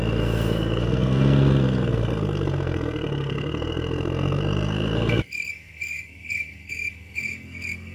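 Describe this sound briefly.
An engine running.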